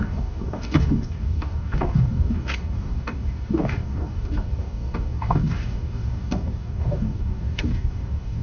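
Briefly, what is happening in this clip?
Water lapping against the hull of a small boat: irregular light knocks and ticks over a steady low rumble.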